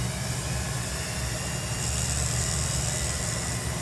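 Flexible-shaft rotary tool running steadily with a low motor hum while its bit opens up a small hole in a rosewood burl pendant for an eye hook; a higher hiss joins for a second or so in the second half.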